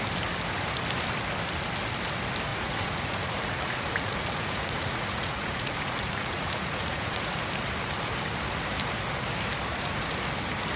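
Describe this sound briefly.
Gentle, steady rain falling on a lawn and puddled pavement: an even hiss dotted with the sharp ticks of single drops.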